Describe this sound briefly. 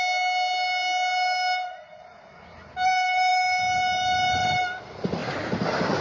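Vande Bharat Express electric trainset sounding its horn in two long single-note blasts.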